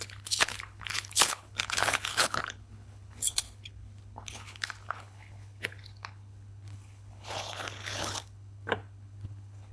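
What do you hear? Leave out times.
A spoon scooping brown sugar out of a paper bag and tipping it into a Thermomix mixing bowl.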